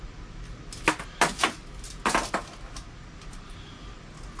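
Short metallic clatters, three bunches about a second apart, as hand tools and a wall-mount bracket are handled against a thin camper wall panel, over a steady low hum.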